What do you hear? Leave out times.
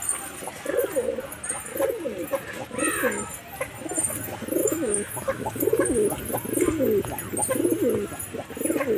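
A flock of domestic pigeons cooing.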